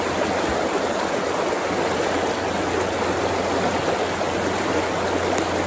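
Shallow river current running in a steady, even rush of water.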